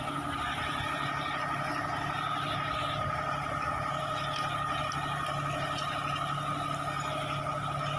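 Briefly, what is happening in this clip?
A John Deere tractor's diesel engine running steadily under load as it pulls a seed drill.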